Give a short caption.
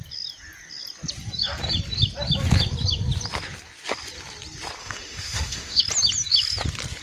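Birds calling in rapid series of short, high chirps, repeated in bursts.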